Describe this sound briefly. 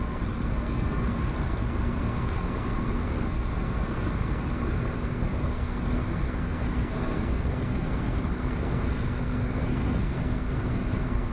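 BMW G 310 GS's 313cc single-cylinder engine running steadily at highway cruising speed, mixed with wind rushing over the microphone.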